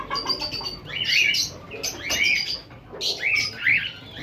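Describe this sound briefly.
Caged birds in an aviary of chukar partridges, doves and pigeons calling: short high chirping notes repeated in quick clusters throughout, with low cooing at times.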